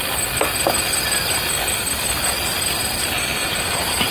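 Two short, sharp clicks a quarter second apart about half a second in, over a faint steady hiss with a thin, high, pulsing tone.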